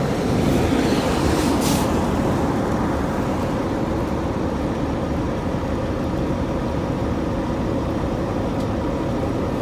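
Truck engine running steadily, with a short hiss about one and a half seconds in.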